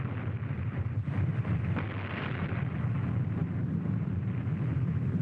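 Continuous low rumble of an atomic bomb test explosion on an old film soundtrack, with a few sharper cracks around one and a half seconds in.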